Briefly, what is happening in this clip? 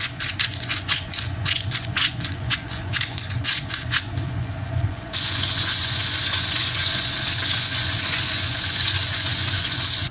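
Chicken breast pieces frying in oil in a nonstick pan: a faint steady sizzle.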